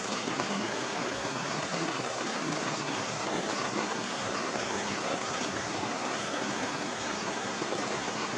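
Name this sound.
rain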